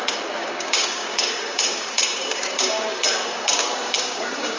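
Hand pump on a concrete pressure-method air meter being stroked to pump the air chamber up to its initial pressure, with a sharp metallic click at each stroke, about two a second.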